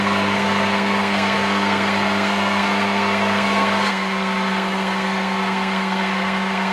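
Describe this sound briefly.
Metal lathe running with a steady motor hum as the chuck turns the newly threaded lead screw.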